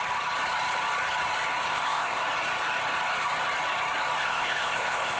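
Gas chainsaw idling steadily, then starting to rev with a rising pitch near the end.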